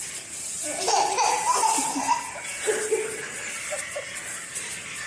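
A toddler laughing in short high-pitched bursts, starting about half a second in and again near the middle.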